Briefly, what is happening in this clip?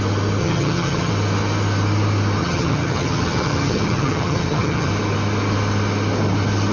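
Heavy diesel engines of large hydraulic excavators loading dump trucks, running with a steady low drone that holds an even pitch and level throughout.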